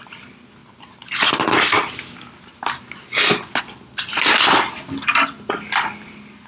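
Pages of a picture book being turned and handled close to the microphone: a series of paper rustles and swishes, the longest about a second in and again around four and a half seconds in.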